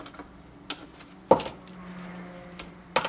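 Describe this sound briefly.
Steel bolts from a Toyota 2.2-litre engine's balance shaft housing being pulled out by hand and set down on a pile on the bench. They make an irregular string of sharp metallic clinks, each with a brief ring.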